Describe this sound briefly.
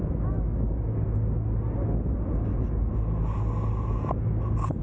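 Tourist river boat's engine running steadily as the boat cruises, a loud low rumble mixed with wind noise on the deck.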